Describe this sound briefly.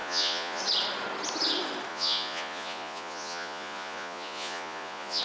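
A small songbird calling over and over.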